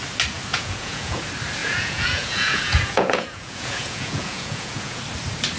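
Livestock bleating, one wavering call about two seconds in, with a few sharp clicks; the loudest are two close together just after three seconds.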